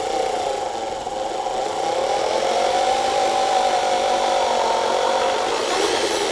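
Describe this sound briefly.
Corded electric drill running continuously as its bit bores a screw hole into a pine board.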